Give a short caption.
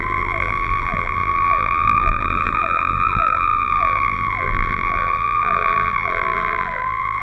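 Fire engine's mechanical siren heard from inside the cab.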